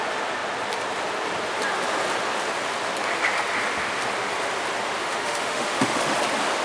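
Water splashing and lapping in an indoor swimming pool, a steady noisy wash, with one brief knock about six seconds in.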